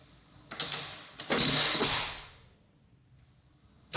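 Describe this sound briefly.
Manual metal lathe changing speed.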